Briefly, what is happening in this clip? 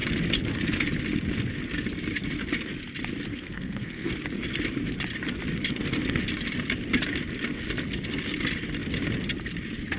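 Intense Slopestyle mountain bike descending a rocky, stony track: a steady rumble of tyres over stones and dirt, with frequent sharp rattles and knocks from the bike over the bumps, under wind buffeting on the helmet camera's microphone.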